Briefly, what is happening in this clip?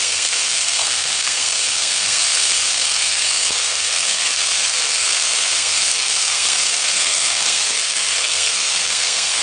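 Washed, chopped spinach sizzling steadily in hot oil in a frying pan, a continuous even hiss as the wet leaves cook.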